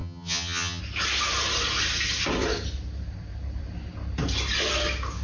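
Water poured from a plastic measuring jug into the steel mixing bowl of a Monsieur Cuisine kitchen machine, splashing in two pours: a longer one about a second in and a shorter one about four seconds in, with a short knock about two seconds in.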